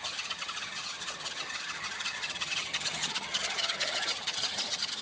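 Battery-electric toy RC car running: the motor and gears whir with a dense, rattly buzz that starts suddenly.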